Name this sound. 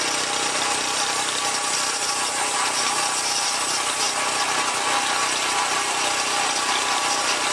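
sawmill engine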